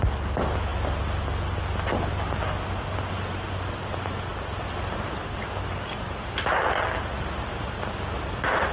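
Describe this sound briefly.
Steady low hum and hiss of an old film soundtrack, with scattered faint clicks and knocks.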